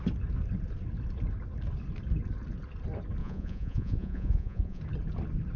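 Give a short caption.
Wind rumbling on the microphone, with water splashing and dripping a few times as a cast net full of bait fish is pulled up out of the water beside the boat.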